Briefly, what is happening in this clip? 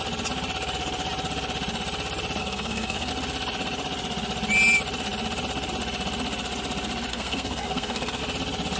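Small outboard motor on an inflatable boat running steadily.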